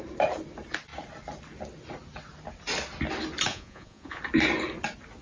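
Close-up eating sounds: noodles being slurped and chewed, with small clicks of wooden chopsticks against a metal pot, and a louder knock near the end.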